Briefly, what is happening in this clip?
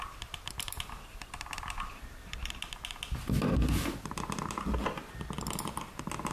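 Logitech MX Anywhere 3 mouse worked right at the microphone.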